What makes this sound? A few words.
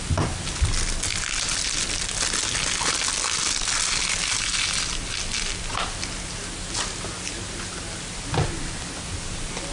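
card pack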